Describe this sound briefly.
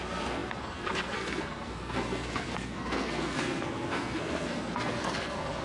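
Water sloshing and splashing as a person wades through shallow pond water on foot, with irregular small splashes from the steps.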